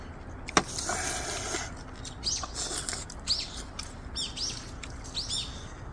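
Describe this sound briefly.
People slurping instant ramen noodles and sipping hot broth from bowls, in several short noisy bursts.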